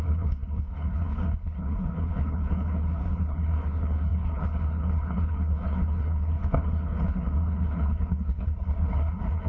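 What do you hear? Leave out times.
Steady wind rush and road rumble on a bicycle-mounted camera as the bike rides at speed, heaviest in the deep low end.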